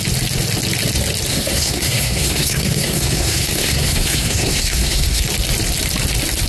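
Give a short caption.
Water running steadily in a continuous hiss.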